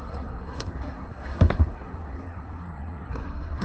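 Glove box damper in a car dash being squeezed with pliers and worked off its mounting pin: a faint click, then two sharp plastic clicks close together about one and a half seconds in, over a steady low hum.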